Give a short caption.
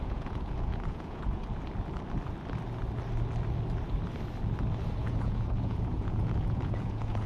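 Wind rumbling on the microphone.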